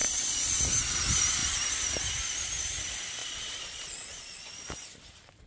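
Lego Technic 6x6 RC crawler's electric motors and gear train whining as it drives over grass: a high whine that wavers in pitch, loudest about a second in, then fading and dropping away near the end.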